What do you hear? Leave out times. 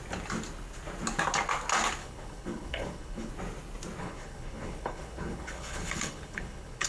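Light clicks and clinks of plastic measuring spoons and an aluminum pan being handled as ground pepper is spooned onto raw spare ribs.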